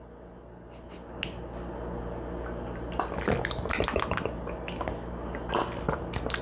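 A man drinking water from a glass. It is almost quiet at first, then from about two and a half seconds in comes a run of gulps and wet swallowing clicks.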